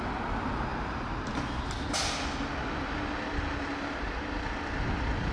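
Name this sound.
fire engine siren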